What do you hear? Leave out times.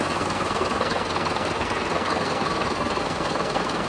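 An engine running steadily, with voices in the background.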